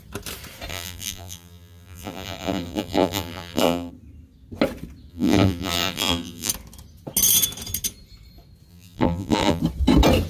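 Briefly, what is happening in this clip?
Hand tools and metal suspension parts clinking and knocking irregularly during work on a car's rear upper control arm.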